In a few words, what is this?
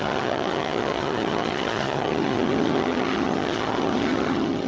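jet engine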